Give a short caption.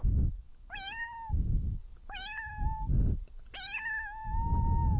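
Cat meowing.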